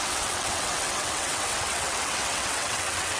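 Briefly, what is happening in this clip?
Fountain water jets splashing steadily back into the pool, a constant even rush of falling water.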